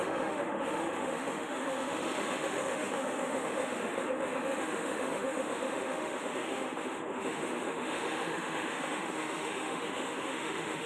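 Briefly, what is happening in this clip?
Homemade wooden chopper machine, driven by a water-pump electric motor, running loudly and steadily as grass is fed in and cut up by its spinning blades.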